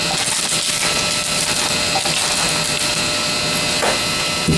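Coarse black pepper shaken from a small glass container onto fried potato wedges on paper towel: a faint dry pattering that lasts about three seconds. Two light knocks follow near the end as glassware is handled on the table.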